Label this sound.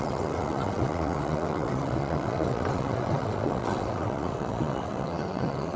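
steam train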